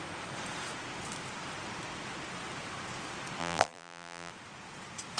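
Meat sizzling on a small charcoal shichirin grill, a steady hiss. About three and a half seconds in, a sharp click cuts it off, then the sizzle slowly builds back with a few crackling pops near the end.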